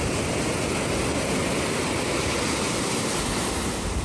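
Sea surf washing onto a sandy beach: a steady rushing noise of breaking waves.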